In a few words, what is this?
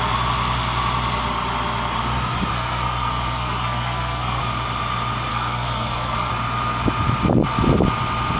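engine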